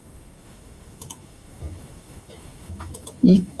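A few faint computer mouse clicks: a quick pair about a second in and a couple more near the end, made while copying text from a right-click menu and switching browser tabs.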